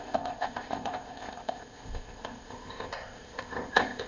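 Screwdriver undoing the screws of a Wickes bench grinder's wheel-guard cover: a run of small metallic clicks and ticks, then a sharper metal clank with a short ring about four seconds in.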